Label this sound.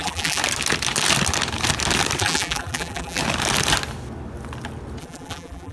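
plastic bag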